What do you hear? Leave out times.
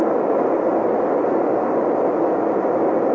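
Alcohol and liquid-oxygen rocket engine at full thrust in a static test firing.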